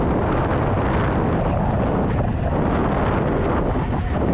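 Steady, loud wind noise buffeting the microphone of a rider on an electric dirt bike at speed.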